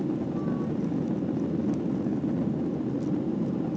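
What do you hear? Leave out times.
Steady cabin noise of a jet airliner climbing after takeoff, heard from a window seat: an even, low rumble of the engines and rushing air.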